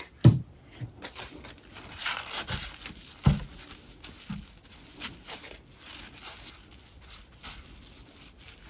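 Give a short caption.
A tissue rubbed and wiped across a wet, fogged mirror glass in soft rubbing strokes.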